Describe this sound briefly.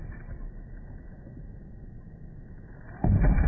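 Inmotion V12 electric unicycle ridden up a small rise and past close by, over a steady outdoor rush of air.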